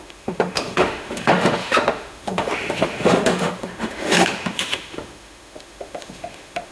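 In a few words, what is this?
hand tools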